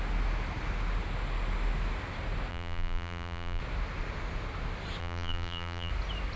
Guanxi Township, Hsinchu County - The sound of water
Walking along the river side, Walking from upstream to downstream direction, Binaural recording, Zoom H6+ Soundman OKM II
22 December 2013, ~13:00